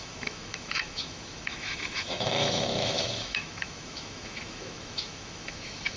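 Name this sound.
dog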